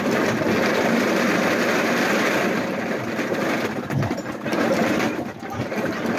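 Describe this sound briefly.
A dog-powered carpet mill running: the belt and rollers give a steady whirr as a dog runs on it, with several short lulls where the whirr drops away and picks up again.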